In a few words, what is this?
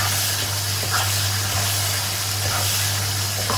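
frying food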